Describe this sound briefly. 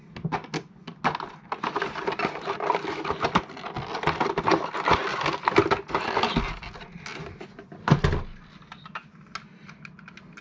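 Packaging being handled and unwrapped by hand.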